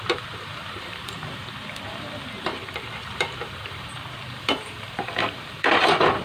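Hot oil sizzling and crackling steadily around vadas deep-frying in a kadai, with scattered sharp pops. Near the end comes a short burst of louder clatter from the slotted spatula working in the pan, then a single low thump.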